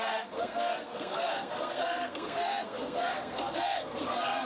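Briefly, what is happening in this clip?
A crowd of male mourners shouting a rhythmic chant in unison, over a steady run of sharp metallic clinks from zanjeer (bladed chains) being swung onto bare backs in self-flagellation.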